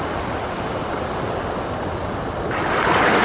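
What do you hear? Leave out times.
Ocean surf.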